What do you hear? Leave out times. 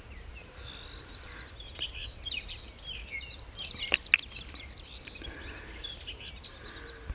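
Common whitethroat singing its harsh, scratchy jumble of notes in short bursts, among other small birds singing.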